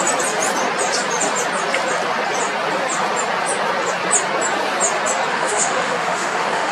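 Frequent short, high chirps of small birds over a steady hiss of outdoor background noise.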